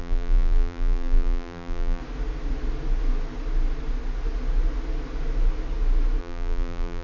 Genappe, Belgique - Pump
In the woods, there's a small house. It's a big pump, extracting water from the ground.
Genappe, Belgium